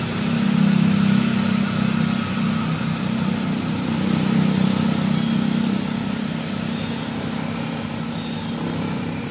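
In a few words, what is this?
engine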